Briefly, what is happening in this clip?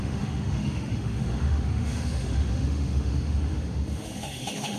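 MTR M-Train electric multiple unit running along an underground platform behind platform screen doors.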